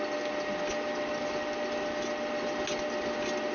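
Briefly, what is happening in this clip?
Chef's knife slicing pork on a wooden cutting board: scattered light taps as the blade comes down on the board, over a faint steady hum.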